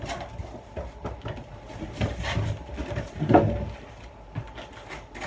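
Unpacking a desk chair from its cardboard box: cardboard and packing rustling and scraping as hands rummage inside, with a few short knocks, the loudest about three seconds in.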